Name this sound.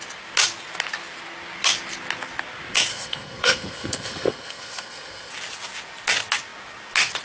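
tomahawk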